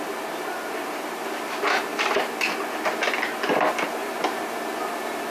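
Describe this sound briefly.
Light kitchen handling noises.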